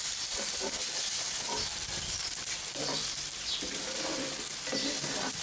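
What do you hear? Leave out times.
Eggs sizzling in hot oil in a cast iron skillet as they are scrambled with a slotted spatula, which scrapes and taps against the pan again and again.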